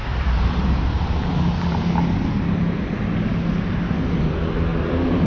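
Street traffic: a steady hum of passing motor vehicles with a low engine drone. Near the end a vehicle's engine grows louder and rises in pitch as it pulls away.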